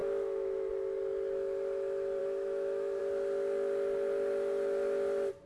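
Riverboat steam whistle blowing a chord of several steady tones: one long, loud blast, a brief break near the end, then a second short blast.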